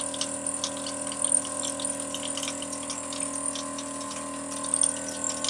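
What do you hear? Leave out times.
CNC milling machine spindle turning a homemade single-point fly cutter at 2500 RPM while it faces a metal block, a wide shallow cut at 15 inches per minute.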